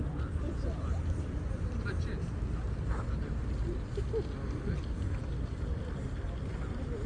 Ljubljanica-Grubarjev prekop, Ljubljana - at the rivers, ambience
Ljubljanica river meet Grubarjev canal, ambience
(Sony PCM D50, DPA4060)